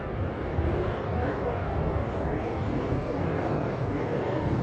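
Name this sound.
jet engine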